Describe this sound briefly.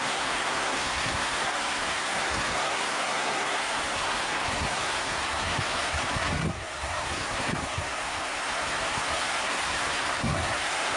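Hundreds of hybrid magur catfish thrashing and splashing at the water surface as they feed, a steady loud churning hiss of water, with occasional low thumps.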